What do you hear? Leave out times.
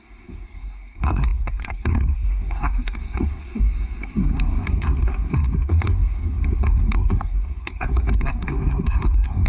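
Sea water sloshing and splashing around a kayak, with a deep uneven rumble and frequent sharp splashes.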